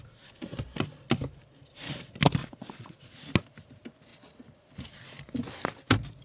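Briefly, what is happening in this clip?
Hands working the clevis pin and its retaining clip on the clutch pedal linkage of a 2001 Hyundai Accent, with a handful of sharp clicks among softer taps and rustling as the clutch master cylinder pushrod is worked free of the pedal.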